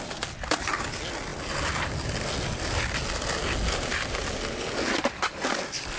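Skateboard wheels rolling on asphalt, a steady grinding roll, with a sharp clack about half a second in and a few hard clacks near the end as the board hits the concrete curb.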